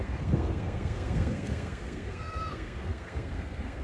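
Wind buffeting the microphone over the steady wash of small sea waves on the shore.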